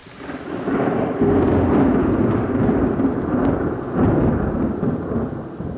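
A long rumble of thunder over a hiss like rain, swelling in over about a second, holding, then fading away near the end.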